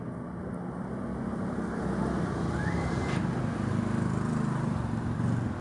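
A large road vehicle's engine running close by, its low rumble growing louder as it approaches and passes. There is a short rising squeal about two and a half seconds in.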